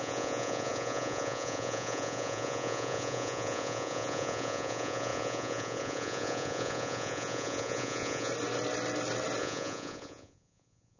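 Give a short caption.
Small motor-driven cutter spindle running steadily as it cuts the leaves of a seven-leaf clock pinion: an even mechanical whine with several steady tones that drift slightly in pitch.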